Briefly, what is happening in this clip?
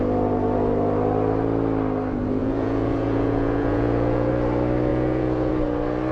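Aprilia Tuono 1000R's 60-degree V-twin engine, heard from a camera on the bike, revving up and falling back again and again as the rider accelerates and rolls off through the bends, with several sharp drops in pitch.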